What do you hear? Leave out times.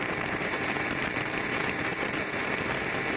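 Scooter engine running steadily at cruising speed.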